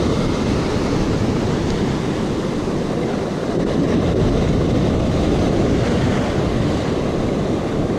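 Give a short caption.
Ocean surf breaking and washing up the sand, with wind noise on the microphone.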